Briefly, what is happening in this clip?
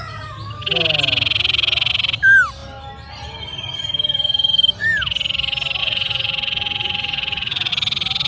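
Caged common iora (cipoh) singing: a held whistle, sharp down-slurred notes, and long buzzy trills.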